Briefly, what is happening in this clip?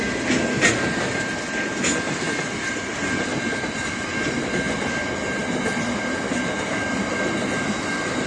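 Freight train wagons rolling past close by, a steady rumble and clatter of wheels on the rails with a few sharp clicks. A thin, steady high-pitched tone runs over it.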